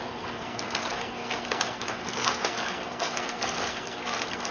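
Plastic packaging crinkling and rustling in an irregular run of crackles as a packaged item is handled and unwrapped.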